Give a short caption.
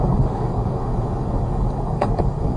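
Steady road and engine noise of a car driving on a highway, heard from inside the cabin.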